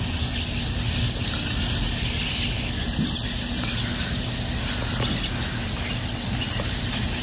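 A large flock of birds calling: many short, high chirps and squeaks overlapping in a faint, continuous chatter.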